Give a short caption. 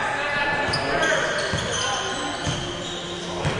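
A basketball bouncing on a hardwood gym floor during play, with many short thuds, mixed with players' indistinct shouts and calls, all echoing in a large gym.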